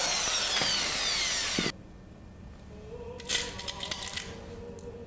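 Electric hand drill boring into a hardwood beam, its motor whine falling in pitch, cutting off abruptly just under two seconds in. A few light clicks and clinks follow about a second and a half later.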